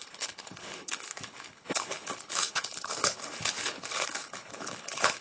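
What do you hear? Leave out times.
A shiny foil baseball-card pack wrapper being torn open and crinkled by hand, in a long run of crackling rustle.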